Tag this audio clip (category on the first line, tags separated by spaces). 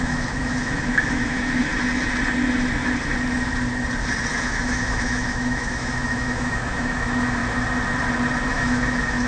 Soundscapes > Nature
phenological-recording soundscape data-to-sound modified-soundscape field-recording raspberry-pi weather-data natural-soundscape sound-installation nature artistic-intervention Dendrophone alice-holt-forest